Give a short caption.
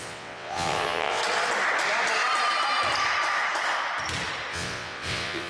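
Basketball being dribbled on a wooden indoor court, a run of irregular bounces that echo in the large hall, with voices calling out over it.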